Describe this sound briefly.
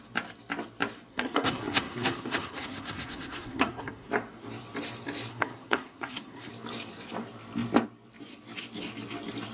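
Nylon brush scrubbing plastic cordless-drill housing halves under a running stream of cleaning fluid in a parts washer: brisk, uneven scrubbing strokes over a steady splash. Earlier there is a short aerosol spray hiss.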